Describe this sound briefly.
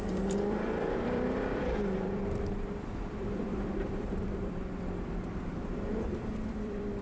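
Jaguar F-Type R's supercharged 5.0-litre V8 heard from inside the cabin while driving. The engine note climbs and falls repeatedly as the car accelerates and changes gear.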